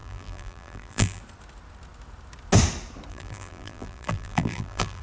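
Plastic trim tool prying at a MINI Cooper's dashboard speaker grille, which is still held tight by its clips: a sharp click about a second in, a louder knock near the middle, and a run of light plastic clicks near the end.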